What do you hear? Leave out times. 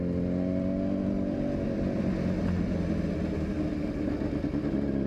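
Sport motorcycle engine running at low town speed, its pitch rising and falling with the throttle.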